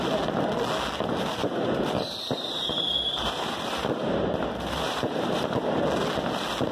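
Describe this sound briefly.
Firecrackers and fireworks going off at street level in a dense, continuous barrage of cracks and pops.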